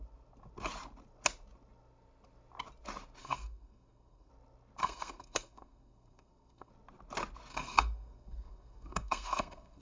Sound effects > Objects / House appliances
A Kodak M4 Instamatic movie camera cover with latch button sliding.